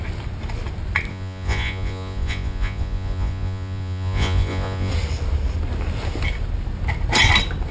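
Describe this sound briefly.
Light metallic clinks and knocks as the cylinder and timing-chain parts of a GY6 four-stroke scooter engine are handled and worked loose.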